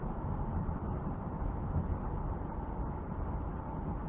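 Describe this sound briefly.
Steady road and engine noise of a car cruising at about 45 mph, heard from inside the cabin.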